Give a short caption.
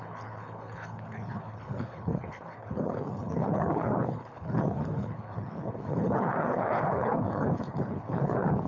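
Police radio traffic: garbled, crackly voice transmissions in bursts.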